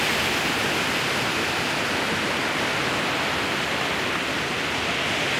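Steady rushing of an 81-metre waterfall, an even unbroken noise of falling water.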